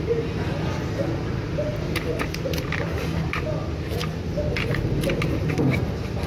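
Scattered light clicks and taps, one sharper than the rest about midway, over a faint steady low hum.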